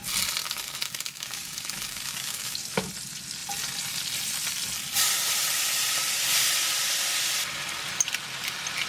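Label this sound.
frying pan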